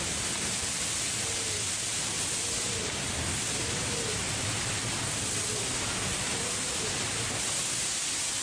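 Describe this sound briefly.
Class 444 electric multiple unit running along the platform, a steady rushing rumble of its traction equipment and wheels on the rails.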